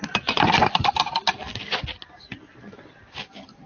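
Scattered sharp clicks and rustles with faint, low voices in the first two seconds, then near quiet apart from a couple of clicks near the end.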